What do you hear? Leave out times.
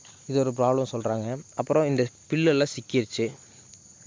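Steady high-pitched buzz of insects, likely crickets, under a man's voice, which talks in two stretches.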